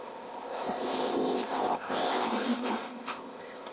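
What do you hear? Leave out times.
A person slurping ramen noodles from a bowl held to the mouth.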